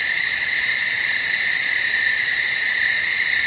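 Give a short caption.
A steady night chorus of many calling animals, a dense high-pitched trilling that never pauses or changes.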